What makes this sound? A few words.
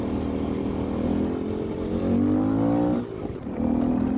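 motorcycle engine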